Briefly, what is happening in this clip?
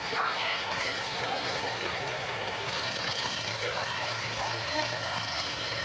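Vehicle engines running at a demolition derby.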